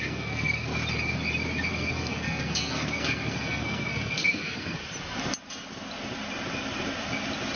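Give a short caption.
M88A2 Hercules recovery vehicle's diesel engine running as it is guided into position, with the heavy hoist chain hanging from its boom clinking as it sways.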